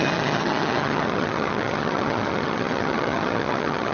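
Road traffic: a steady rush of noise, with a vehicle's low engine hum fading out during the first second.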